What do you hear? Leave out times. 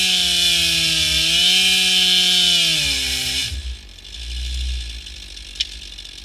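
Two-stroke chainsaw on an Alaskan chainsaw mill ripping a log lengthwise at high revs, its pitch sagging and recovering as it bogs in the cut.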